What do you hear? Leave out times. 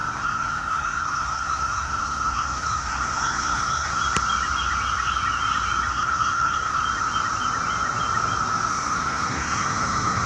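Chorus of Brood X 17-year periodic cicadas: a steady, dense drone held at one high pitch.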